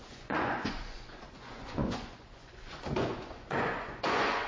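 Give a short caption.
Hard plastic front-end trim and clips on a car being handled and pushed into place.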